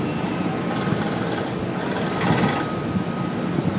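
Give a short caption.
Electric chain hoists running steadily, a mechanical hum with a faint high whine.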